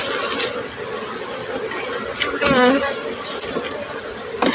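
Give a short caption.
Honeybees buzzing in a steady, faint hum around their disturbed nest, the colony stirred up and defensive. A few sharp rustling crackles come through.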